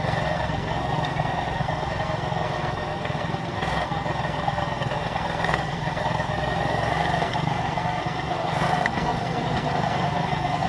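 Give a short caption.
Quarter midget race car's small single-cylinder engine running steadily at speed, heard from on board the car.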